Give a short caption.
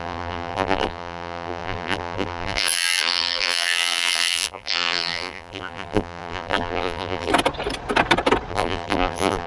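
Metal-shop work on a truck's front end.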